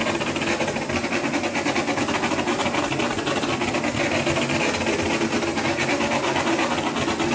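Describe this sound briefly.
Handheld gas torch burning steadily as it is swept over wet acrylic paint: a continuous rushing flame with a fast flutter.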